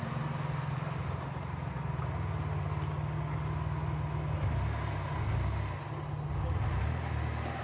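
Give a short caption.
An off-road 4x4's engine running under load.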